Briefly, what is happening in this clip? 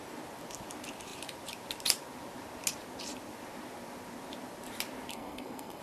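Light, scattered clicks and clinks of brass model-gun cartridges being handled and slipped into the chambers of an opened Type 26 revolver model gun's cylinder.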